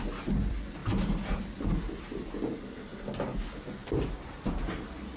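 A dog's paws and claws scrabbling and knocking on a hardwood floor as it paws at a small object, with sharp knocks about once a second.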